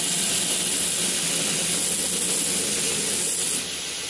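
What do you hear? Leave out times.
Belt grinder running and grinding a steel dagger blade, in separate takes.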